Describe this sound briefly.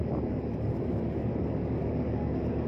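Steady low drone of a large ship's machinery heard on deck.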